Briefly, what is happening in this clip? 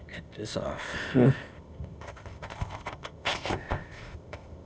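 Orange cardstock being handled on a scoring board: paper rustling and sliding.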